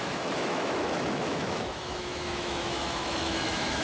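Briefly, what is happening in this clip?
Wind rushing over the rider-mounted camera at speed.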